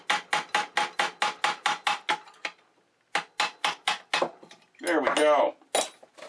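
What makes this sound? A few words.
hammer and punch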